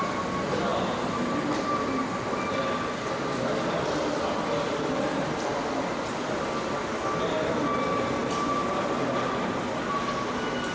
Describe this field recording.
standing on the bridge overlooking the train tracks of the düsseldorf airport train station